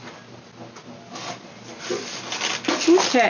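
Rustling of packing material in a cardboard box as hands rummage through it, building up in the second half after a quiet start, followed by a short spoken 'okay'.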